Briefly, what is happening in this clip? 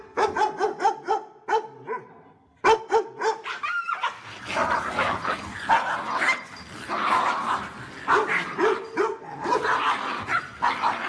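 Dog barking in rapid runs of short barks, with brief pauses between runs.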